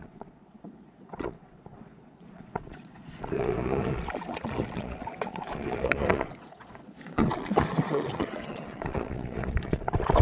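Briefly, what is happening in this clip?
Water sloshing against a fishing kayak, with irregular knocks and rustles as gear such as the landing net is handled.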